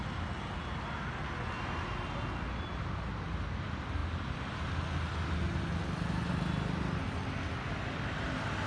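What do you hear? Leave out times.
Steady city road traffic: cars, auto-rickshaws and motorcycles passing on a wide multi-lane road, their engines and tyres blending into a continuous noise.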